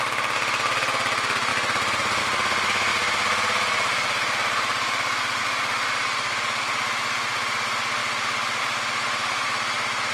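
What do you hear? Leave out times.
2019 Kawasaki KLX250's single-cylinder four-stroke engine starting.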